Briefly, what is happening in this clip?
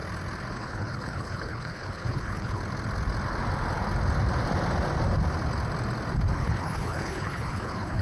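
A vehicle engine idling steadily.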